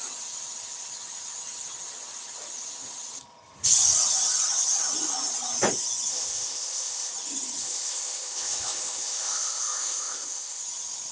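Spraycraft SP50K dual-action, suction-feed airbrush spraying ink, a steady high hiss of air. It cuts out briefly about three seconds in and comes back louder. There is a single click around five and a half seconds in.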